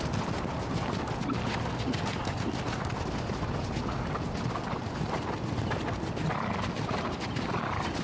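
Horse hooves clip-clopping in an irregular patter of short strikes, with two short louder noises about two thirds of the way through.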